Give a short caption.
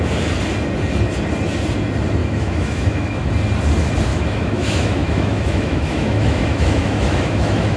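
Autorack freight cars rolling past at close range: a steady low rumble of steel wheels on the rails.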